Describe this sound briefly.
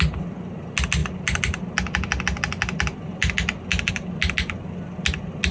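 Typing on a GEONWORKS F1-8X V2 custom mechanical keyboard fitted with Sarokeys BCP switches, a 1.5 mm aluminium plate with plate foam, and GMK Apollo keycaps. It opens with two dense flurries of keystrokes.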